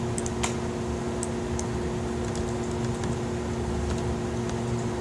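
Typing on a laptop keyboard: scattered, irregular key clicks over a steady low hum.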